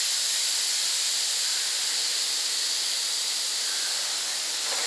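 Compressed-air paint spray gun spraying paint in one steady, continuous hiss.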